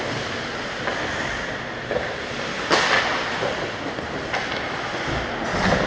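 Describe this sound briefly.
Ice hockey skates gliding and scraping across rink ice, a steady hiss, with three sharp clacks.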